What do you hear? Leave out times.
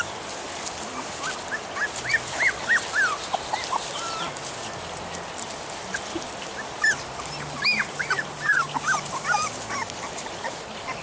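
Young Norrbottenspets puppies whining and whimpering: many short, high cries, most falling in pitch, scattered throughout.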